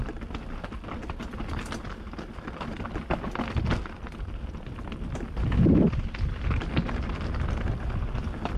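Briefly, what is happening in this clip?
Full-suspension enduro mountain bike clattering down a rocky, wet trail: tyres crunching over stones and roots, with a constant rattle of quick knocks and stones striking the frame.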